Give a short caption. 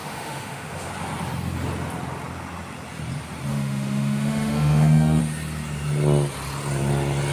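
Road traffic of motor scooters and cars driving past with engines running.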